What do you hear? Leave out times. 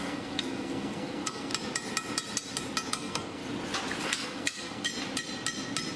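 Hand hammer striking hot sheet steel over an anvil horn, curling it into a cone for a candle cup.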